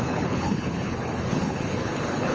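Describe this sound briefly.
Articulated city bus pulling in and idling at a stop, its engine running steadily.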